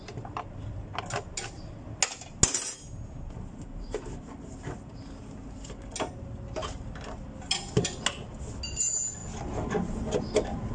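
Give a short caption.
Scattered clicks, knocks and light metallic clinks of a forklift's air cleaner housing being handled, unclipped and worked loose.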